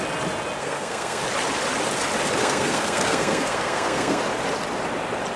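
Steady wash of water with wind, an even rushing noise with no engine note standing out.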